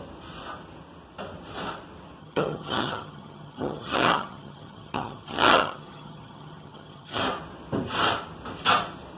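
Notched steel trowel scraping tile mortar on wallboard: about a dozen short, irregular scraping strokes, some starting with a sharp scrape, as the mortar is worked and combed.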